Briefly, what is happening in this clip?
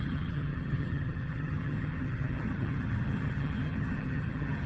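Honda CT125 Trail's single-cylinder engine running as the bike rides along a gravel road, mixed with steady wind rush and tyre noise.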